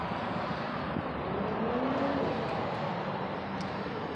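Road traffic: cars driving past, with one engine's note rising in pitch about halfway through.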